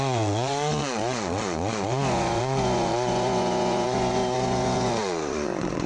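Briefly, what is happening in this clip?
Stihl 044 two-stroke chainsaw running at high revs, cutting through a large fallen tree trunk, its pitch wavering slightly as it works.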